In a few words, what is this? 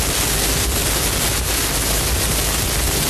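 noise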